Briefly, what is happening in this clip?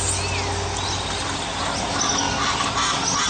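Tropical forest birds calling.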